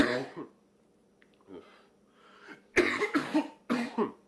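A man coughing hard into his fist after a strong hit of wax vapour from a vape pen: one cough at the start, then a run of several coughs about three seconds in.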